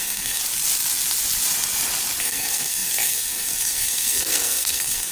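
Shrimp and other food sizzling on a grill grate over a campfire: a steady hiss with scattered small crackles, and one sharp click about four and a half seconds in.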